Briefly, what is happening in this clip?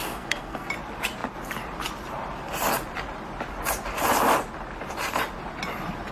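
Close-miked eating.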